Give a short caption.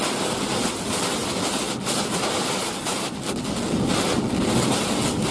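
Heavy hurricane rain and wind beating on a moving vehicle, a steady dense wash of noise with no let-up.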